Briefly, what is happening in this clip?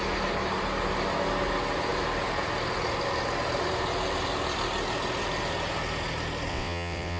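Class 158 diesel multiple unit's underfloor diesel engines running at the platform.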